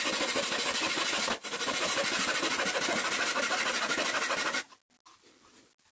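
Utility knife blade scraping and cutting into a thin wooden bulkhead of a model ship's frame in quick strokes, with a brief break near the start, stopping about four and a half seconds in.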